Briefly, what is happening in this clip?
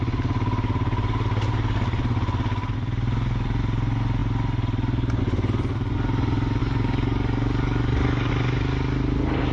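Royal Enfield Himalayan's single-cylinder engine running steadily as the motorcycle is ridden along a rough dirt track, heard close from the bike.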